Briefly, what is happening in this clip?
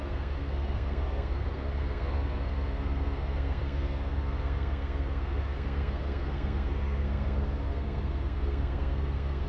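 Agusta A109 police helicopter running on the ground, a steady drone of its turbine engines and rotor that does not change.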